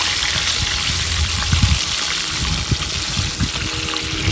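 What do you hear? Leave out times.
Chicken drumsticks deep-frying in hot oil in a cast iron skillet, a steady sizzle, with scattered low knocks as metal tongs turn the pieces.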